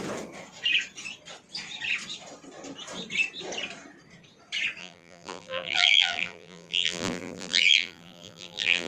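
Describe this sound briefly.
Indian ringneck parakeets flapping and fluttering in wire aviary cages, in repeated irregular bursts of wingbeats, mixed with short sharp squawks and chirps.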